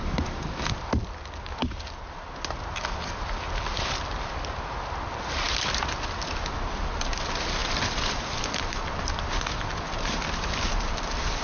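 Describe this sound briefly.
Footsteps rustling and crunching through wet leaf litter and brush, with scattered sharp cracks of twigs.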